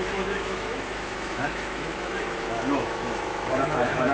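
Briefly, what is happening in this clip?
Steady mechanical hum of an aquaponics system's pump, with water running.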